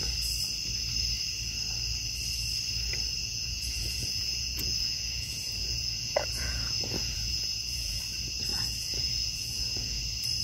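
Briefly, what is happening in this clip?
Crickets chirping in a steady night chorus, a continuous high-pitched trill at two pitches, with a few faint clicks.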